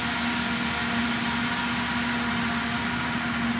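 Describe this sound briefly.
A Claas forage harvester and a tractor running steadily in a maize field while the harvester chops maize for silage, a constant machine drone with a steady hum.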